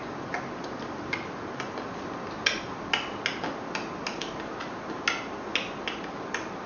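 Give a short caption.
Irregular light clicks and crinkles of a small plastic sachet of peel-off face mask being handled and squeezed, over steady room hiss.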